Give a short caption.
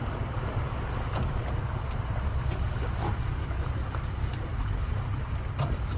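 A boat's outboard motor running slowly at low throttle as the boat eases up to a dock.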